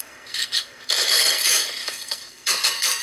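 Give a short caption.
Hard objects clinking and rattling in four bursts with a ringing edge.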